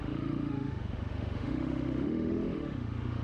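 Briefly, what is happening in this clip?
2020 Yamaha YZ450FX 450 cc four-stroke single-cylinder dirt bike engine being ridden on a trail, its revs rising and falling over and over with the throttle and gear changes.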